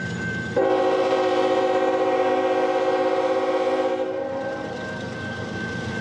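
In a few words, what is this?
train horn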